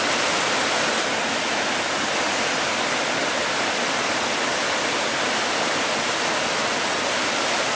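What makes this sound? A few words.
meltwater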